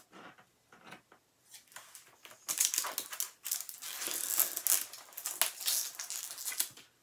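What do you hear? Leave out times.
Stiff plastic wrap crinkling and tearing as hands pull at it, in irregular bursts of rustling with sharp clicks and short quiet pauses; the wrap is stubborn and does not come off easily.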